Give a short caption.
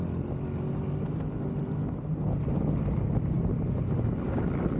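Yamaha Ténéré 700's parallel-twin engine running hard on a gravel trail, its pitch rising and falling as the throttle is opened and closed through the corners, with wind rushing over the microphone.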